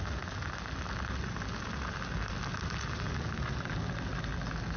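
Egg sizzling as it cooks in the heated tubes of a Grillo-400 four-hole electric egg roll maker, with a few sharp crackles between about one and three seconds in.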